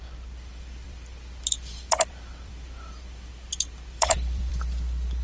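Computer mouse buttons clicking four times, each a quick press-and-release, in two pairs about two seconds apart. A low steady hum comes in just after the last click.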